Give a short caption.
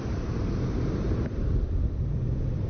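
Wind buffeting the microphone, a loud ragged low rumble with no clear tone.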